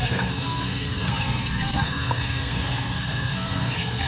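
Bathroom faucet running a steady stream into the sink basin, with a few faint splashes as water is scooped up by hand to wash the face.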